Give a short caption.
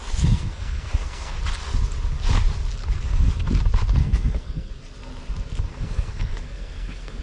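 Footsteps of a person walking on grass and a dirt path, with an uneven low rumble on the microphone.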